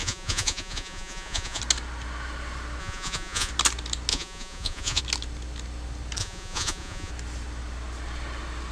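Computer keyboard being typed on: irregular, scattered keystroke clicks as a short name is typed in, over a steady low hum.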